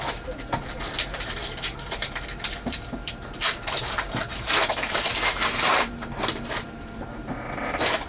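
Foil trading-card pack wrappers crinkling and being torn open, with cards handled and shuffled, in a run of irregular short crackles. A longer, louder stretch of crinkling comes about four and a half seconds in.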